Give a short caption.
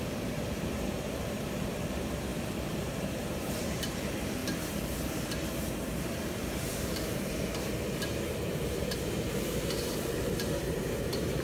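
Metal spatula stirring and scraping chicken pieces and tomatoes around a steel wok as they fry, with scattered clicks of metal on metal and a light sizzle. A steady low rumble runs underneath.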